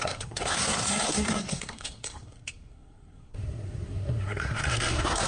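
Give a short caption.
A car tyre rolling over and crushing brittle objects.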